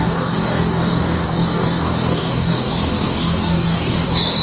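A steady low engine drone, with one short, high whistle blast near the end.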